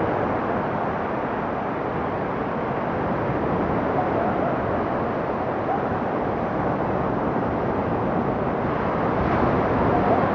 Tintagel, UK - Bossiney beach
Sitting on the beach with a Tascam DR40x. Busy doin' nuffin!